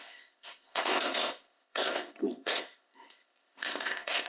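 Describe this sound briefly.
Short clinks and clatters of hand tools and small metal carburetor parts being handled on a workbench tray, about seven separate knocks with silence between them.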